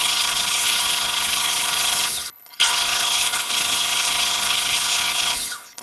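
Metal lathe running fast while a carbide boring bar cuts a shallow pass inside a 316L stainless steel ring blank: a steady whine of several stacked high tones over a hiss. It cuts out abruptly twice for a fraction of a second, about two and a half and five and a half seconds in.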